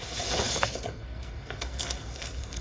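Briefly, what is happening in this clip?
Paper bakery bag and tissue wrapper crinkling and rustling as they are opened by hand.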